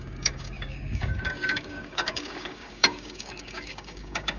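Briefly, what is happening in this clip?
Heavy steel tow chain clinking and rattling as it is handled, wrapped and hooked onto tractor hitches, with scattered short metal clanks. A low steady hum runs underneath in places.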